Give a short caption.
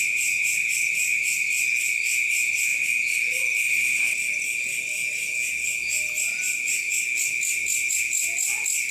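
A night chorus of crickets and other insects.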